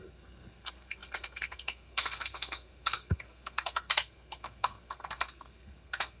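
Typing on a computer keyboard: an irregular run of key clicks, with a quick flurry of keystrokes about two seconds in.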